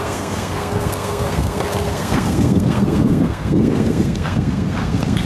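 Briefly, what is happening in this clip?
Street ambience: a motor vehicle's engine running steadily, with wind on the microphone.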